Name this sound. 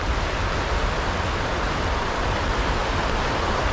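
stream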